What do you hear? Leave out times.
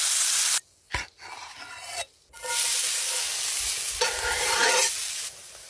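A hand-forged kitchen knife chopping garlic on a wooden cutting board.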